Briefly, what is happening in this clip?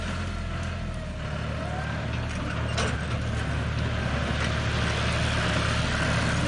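John Deere tractor's diesel engine working hard as its front blade pushes against a tree stump, the engine speed rising and falling several times under the load. A few sharp cracks stand out above the engine.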